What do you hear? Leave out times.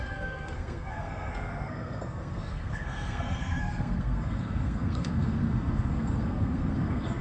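Rooster crowing over and over.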